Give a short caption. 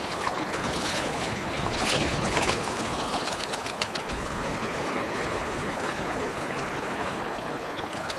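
Shallow surf water lapping and sloshing close to the microphone.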